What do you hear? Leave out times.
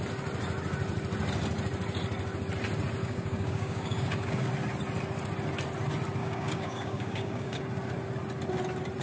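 Small electric kiddie train running around its circular rail track: a steady motor hum under a low rumble, with faint clicks from the wheels on the rails.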